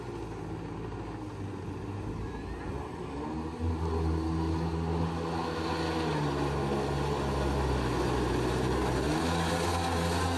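Mini aluminium jet boat's Kawasaki 650 two-stroke twin engine running hard, its pitch rising and falling again and again with the throttle and growing louder. Rushing water spray joins in about nine and a half seconds in.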